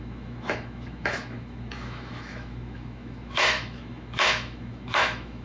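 Small serrated knife chopping cucumber on a plastic cutting board: two light knocks, then five sharp knocks of the blade hitting the board, about one every three quarters of a second, as each cut is pushed all the way through.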